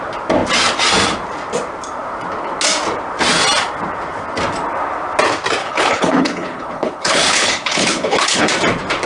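Ceiling fittings inside a school bus being worked loose by hand: irregular scrapes, rattles and clatter of sheet metal and plastic, with several sharp knocks in the second half.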